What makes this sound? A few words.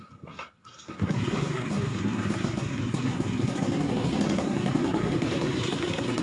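motorcycle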